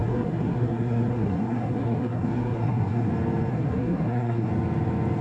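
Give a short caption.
New Holland T9 four-wheel-drive tractor's diesel engine running steadily under the load of a ten-bottom plow, heard from inside the cab.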